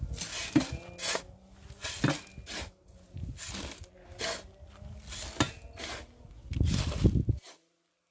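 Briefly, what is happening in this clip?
Sand and fine gravel being shovelled into a plastic wheelbarrow: a quick run of gritty scrapes and pours as the shovel bites into the pile and tips each load into the barrow.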